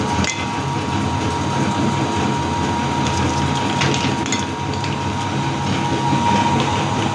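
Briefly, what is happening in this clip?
Electric-motor-driven meat grinder running with a steady hum and whine, its auger crunching small hard cookies into crumbs with scattered sharp cracks.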